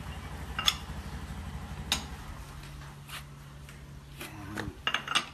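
Wheel nuts being tightened with a wrench: three sharp metallic clinks about a second apart, over a steady low hum.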